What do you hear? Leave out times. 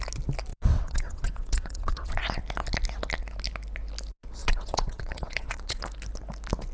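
A poodle eating soft pumpkin and seafood soup from a bowl, right at a clip-on microphone: a dense, unbroken run of wet chewing, lapping and smacking clicks.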